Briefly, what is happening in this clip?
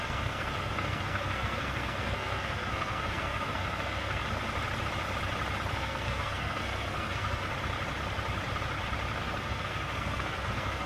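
Steady mechanical hum, unchanging throughout, with a faint high whine over a low drone.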